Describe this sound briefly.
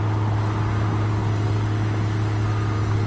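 Crawler pile-driving rig running with a steady low mechanical drone and no hammer blows, its pitch holding level throughout.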